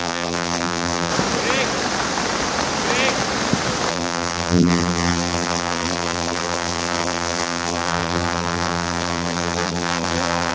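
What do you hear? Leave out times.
Steady rain hiss on an open pitch.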